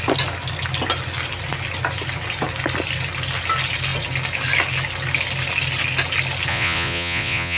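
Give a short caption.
Hot oil sizzling in a metal kadhai as fried cauliflower florets are lifted out with a spoon, with scattered clicks and scrapes of the spoon against the pan.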